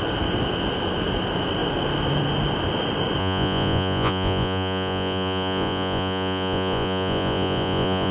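Crickets chirping in a steady chorus: one continuous high trill with a faster, evenly pulsing chirp above it. A single sharp click sounds about four seconds in.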